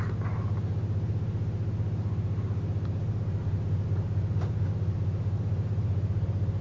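Steady low rumble of a moving passenger train heard from inside the carriage, with a faint click a little past halfway.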